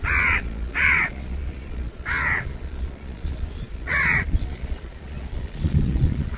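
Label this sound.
crow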